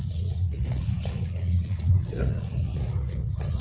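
A steady low hum underneath faint rustling and shuffling of people moving on a grappling mat.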